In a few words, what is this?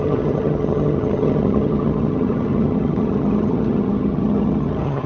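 engine brake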